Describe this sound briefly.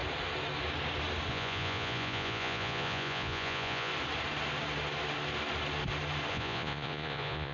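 Steady background hiss of a quiet room, with a few soft low thumps.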